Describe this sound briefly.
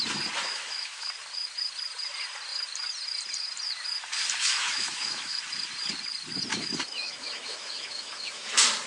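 Savanna ambience.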